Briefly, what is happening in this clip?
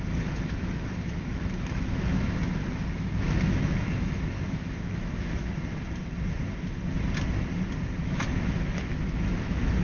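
A brush scrubbing inside a PVC condensate drain trap: a steady rough rubbing over a low rumble.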